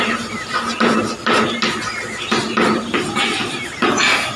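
Chalk writing on a blackboard: a quick, uneven run of short taps and scratches, two or three a second, as the words are written out.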